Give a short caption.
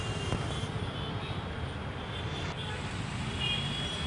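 Steady noise of heavy, slow-moving city traffic: engines and tyres of cars, buses and motorbikes blending into one continuous sound.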